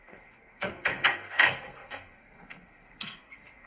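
Metal serving utensils clinking and scraping against a ceramic bowl of stir-fried mushrooms, in a quick cluster of clatters from about a half to two seconds in and one more clink near the end.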